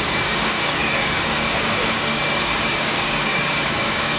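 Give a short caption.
2008 Müga XP4 42 SM CNC lathe running.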